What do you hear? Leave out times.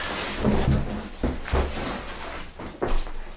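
Large sheets of cardboard packaging being gathered up, dragged and carried: scraping and rustling with dull knocks.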